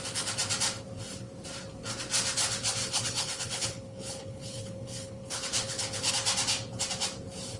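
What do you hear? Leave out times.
Paintbrush scrubbing paint onto a large canvas in quick back-and-forth strokes.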